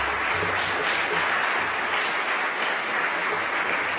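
Audience applauding steadily. A single low thump sounds right at the start.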